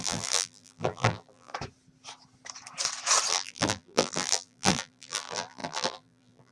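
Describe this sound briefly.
Plastic wrapping crackling and tearing and cardboard being handled in short irregular bursts as a hobby box of trading-card packs is opened.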